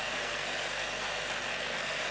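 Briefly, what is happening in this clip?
Diesel engine of a pump unit running steadily at a constant speed, driving a water pump.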